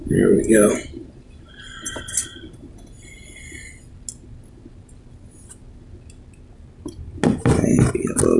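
Clicks, knocks and rustles of a phone being handled and set on a truck's dashboard, with a brief ringing clink about two seconds in. After a quiet stretch, more handling knocks and rustles come near the end.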